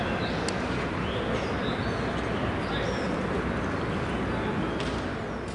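Open-air ballpark ambience: a steady background hum with faint, brief high chirps scattered through it, fading out near the end.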